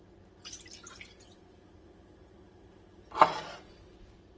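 Soy sauce poured from a small bowl into a stainless steel mixing bowl, splashing once loudly about three and a half seconds in. A few faint clicks come about a second in.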